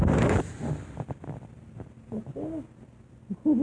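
A loud, brief rush of handling noise on the phone's microphone just after the start as the phone is turned around. Then come two short wavering hoot-like vocal sounds, one about halfway through and one near the end.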